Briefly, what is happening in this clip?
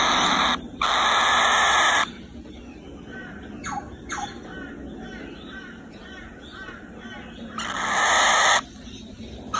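Young cockatiel chick giving harsh, hiss-like calls: three long ones in quick succession.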